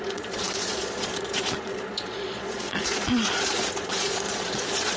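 Soft rustling and crinkling of tissue paper as a tissue-wrapped gift is handled, with a light knock about three seconds in.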